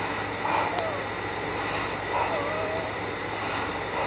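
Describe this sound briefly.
Spirit box radio sweep.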